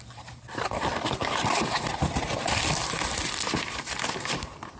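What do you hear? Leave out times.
A cardboard shipping box being cut open along its taped seam and its flaps torn back, with scratchy tearing and crinkling of packaging as the contents are pulled out.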